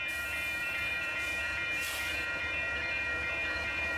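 Union Pacific freight train's lead diesel locomotives approaching, the engines rumbling low with a steady high whine over them.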